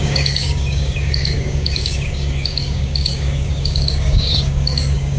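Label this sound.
birds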